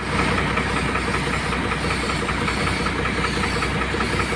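Air compressor running steadily for a paint spray gun: a constant low mechanical hum with a rapid, even chugging.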